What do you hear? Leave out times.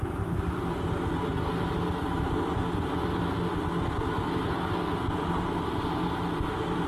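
Lo-fi cassette recording of a live set: a steady droning, hum-laden sound with held tones.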